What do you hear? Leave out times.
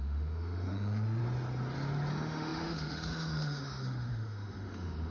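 Vehicle engine driving along a dirt track.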